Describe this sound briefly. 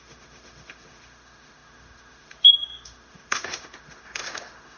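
Pen or marker scratching and rubbing on paper while drawing.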